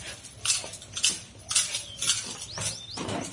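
Flat plastic hose rustling and scraping in short irregular bursts as it is pulled and tightened by hand onto a treadle pump's outlet pipe.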